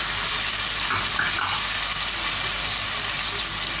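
Golden-brown onions with ginger-garlic paste and chili sauce sizzling steadily in hot oil in an aluminium pot while a wooden spatula stirs. Three short knocks come about a second in.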